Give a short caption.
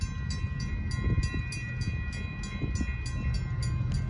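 Railroad crossing bells ringing steadily while EMD SD59MX diesel locomotives approach with a low rumble that grows louder.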